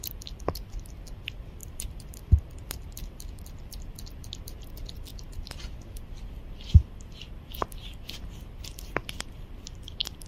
Sound effects > Human sounds and actions
Female masturbating ( wet no vocal )
cum, female, masturbating, orgasm, sexual, woman